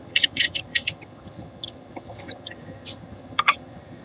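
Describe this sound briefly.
Light clicks and taps of plastic parts being handled on an opened multimeter, scattered through.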